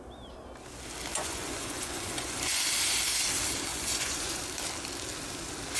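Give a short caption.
Diced meat and onions sizzling in a stainless steel pan on a small camp stove.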